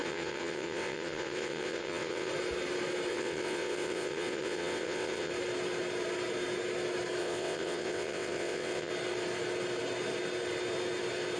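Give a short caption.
Intex Dura-Beam airbed's built-in electric air pump running steadily, blowing air into the mattress as it inflates. An even rushing hum with one constant tone throughout.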